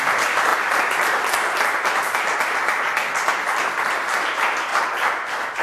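Audience applauding, a steady patter of many hands clapping that tails off at the very end.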